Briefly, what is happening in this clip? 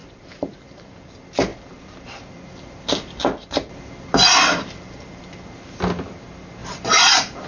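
Kitchen knife slicing green peppers on a plastic cutting board.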